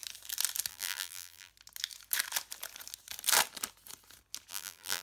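Foil wrapper of a trading card pack crinkling and crackling as it is torn open by hand, in a quick run of irregular crackles with one louder rip near the middle.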